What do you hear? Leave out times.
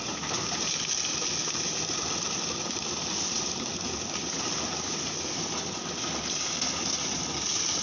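Coconut dehusking machine running steadily, its rollers tearing the husks off coconuts as they are fed in, making a continuous loud mechanical rattle.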